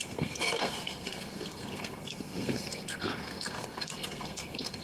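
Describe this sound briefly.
Eating sounds of several people biting into and chewing soft bun burgers: irregular wet clicks and smacks, with a few sharper snaps.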